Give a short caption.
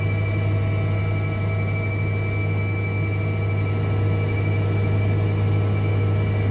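Russian twin-turbine helicopter heard from inside the cockpit in flight on a landing approach. A steady high turbine-and-gearbox whine sits over a loud, even low rotor drone.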